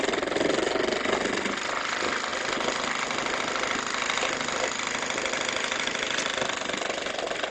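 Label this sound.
electric motor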